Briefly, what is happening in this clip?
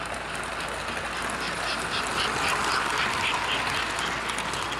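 American Flyer S-gauge model freight train rolling along the track, its wheels clattering with many small clicks, growing louder as the cars pass close by.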